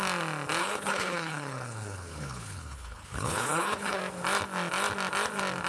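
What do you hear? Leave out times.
BMW M6's twin-turbo V8 starting up and settling briefly.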